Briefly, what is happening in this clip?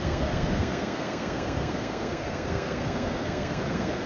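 Baltic Sea surf washing in steadily on a wide sandy shore.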